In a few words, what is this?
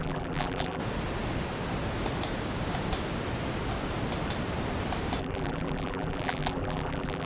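computer mouse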